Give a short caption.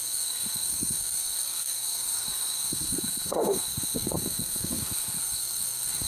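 Steady high-pitched chorus of night insects such as crickets.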